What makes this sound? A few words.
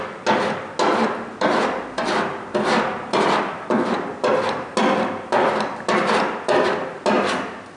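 file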